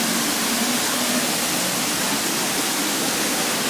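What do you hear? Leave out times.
Steady rush of fast water tumbling over rocks in a stream and waterfall.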